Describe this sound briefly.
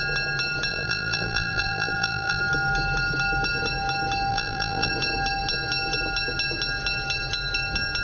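A pair of GMD FP-9 diesel locomotives moving past close by at low throttle. Their EMD 567 V16 engines give a steady low drone with a steady high whine on top.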